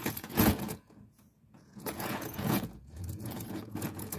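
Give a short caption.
Plastic and glass beads on a handmade beaded bag clicking, rattling and rustling as it is handled and turned over.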